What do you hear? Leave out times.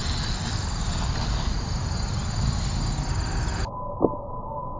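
Home-built quadcopter's brushless motors whining steadily as it lifts off and hovers low, over low wind noise on the microphone.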